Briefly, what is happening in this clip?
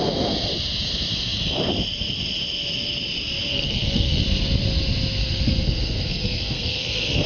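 Zipline trolley pulleys running along the steel cable with a steady whine that slowly drops in pitch, over heavy wind rumble on the microphone.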